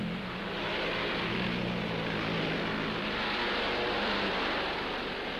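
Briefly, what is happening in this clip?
Motorcycle engines running and revving.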